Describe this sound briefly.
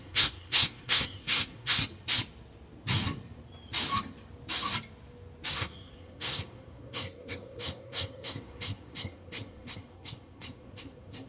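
The bus's compressed-air system being bled down.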